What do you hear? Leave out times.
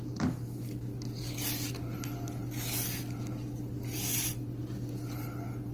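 Half-round leather lacing drawn through the punched holes of a leather keychain by hand.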